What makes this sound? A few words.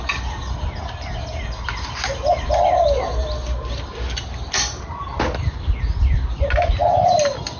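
dove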